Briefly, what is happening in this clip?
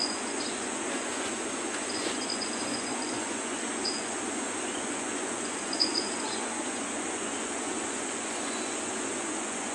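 Forest insects chirping in short, irregular trills.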